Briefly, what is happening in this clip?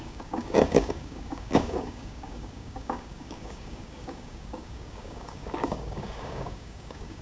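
Hand screwdriver working screws in a sheet-metal amplifier box, with scattered light clicks, metallic knocks and rattles.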